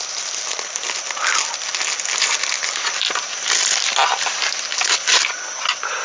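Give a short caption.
Pliers gripping and peeling the skin off a small channel catfish, with irregular sharp crackles and clicks as it pulls away.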